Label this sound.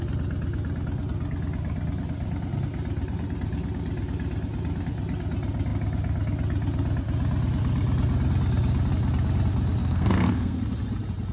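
motorcycle engine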